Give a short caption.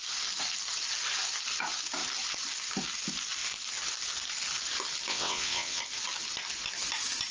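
Sundae and chopped vegetables sizzling in a frying pan on a gas hob as they are stir-fried, with the clicks and scrapes of a spatula against the pan.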